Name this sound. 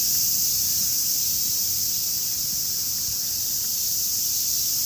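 crow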